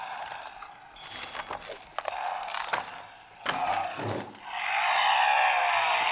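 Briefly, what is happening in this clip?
A plastic toy Batmobile being handled, with clicks and rattles of its plastic parts, and three stretches of rushing noise.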